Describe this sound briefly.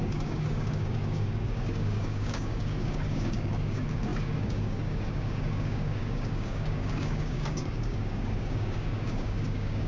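John Deere 6125R tractor's four-cylinder diesel engine running steadily under load, heard from inside the cab as a constant low drone, with a couple of faint clicks.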